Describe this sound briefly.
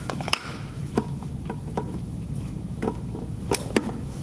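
Scattered clicks and knocks of electrical cables and connectors being handled and plugged back in to reconnect the actuator's power, over a steady low hum.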